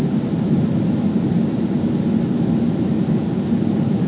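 Steady low rumble of engine and airflow noise inside the passenger cabin of an Airbus A320 descending on approach.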